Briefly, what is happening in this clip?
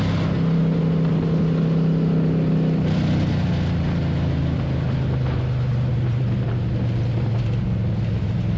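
Dirt-track crate race car's V8 engine running, heard from inside the cockpit.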